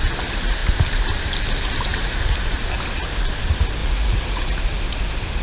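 Kayak paddle dipping and pulling through calm water, with steady watery splashing and dripping. A gusty low rumble of wind on the microphone runs underneath.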